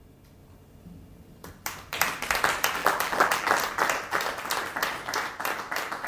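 Audience applause from a small concert crowd, breaking out about a second in after a quiet start and going on as dense, continuous clapping.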